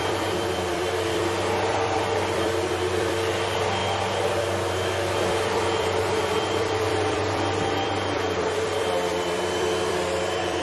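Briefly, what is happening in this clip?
Bagless upright vacuum cleaner running steadily as it is pushed back and forth over a woven runner rug: a constant motor tone over the rush of suction air, swelling and easing slightly with the strokes.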